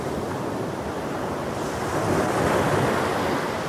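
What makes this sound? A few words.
ocean waves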